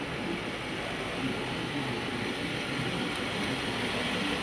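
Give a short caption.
Haaga manual push sweeper rolling over carpet, its rotating brushes and wheels making a steady noise, with voices murmuring behind it.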